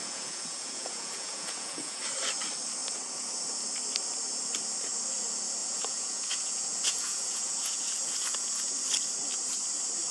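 Steady, high-pitched chorus of insects shrilling, with scattered faint clicks and crackles.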